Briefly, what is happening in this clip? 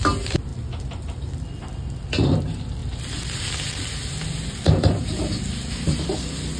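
Onions, chillies and a red masala sauce sizzling in oil in a black iron wok while a long-handled metal ladle stirs and scrapes, knocking against the wok again and again.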